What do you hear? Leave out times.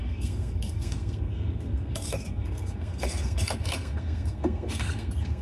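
Metal spoon clinking and scraping against a steel plate while noodles are scooped up and eaten, heard close as scattered short clicks, with chewing in between, over a steady low hum.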